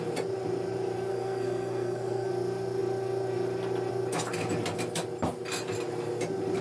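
Automatic clay-target trap machine with a steady electric hum. A cluster of metallic clicks and clatter comes in about four seconds in, with one loud sharp crack about five seconds in.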